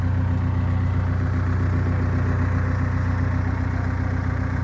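An engine idling steadily at an even, unchanging speed.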